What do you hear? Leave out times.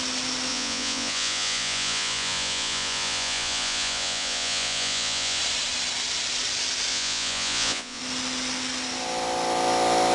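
Thermal Dynamics Pakmaster 50XL plasma cutter cutting through steel rebar.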